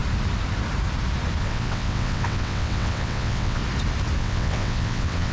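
Wind on the microphone: a steady rushing noise with a heavy low rumble, with a few faint ticks.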